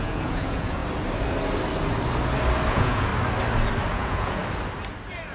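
City street ambience: steady traffic noise with indistinct voices, fading down near the end.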